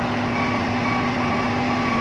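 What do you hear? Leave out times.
Hitachi Zaxis 210 hydraulic excavator's diesel engine running steadily while it works, with several sharp knocks along the way.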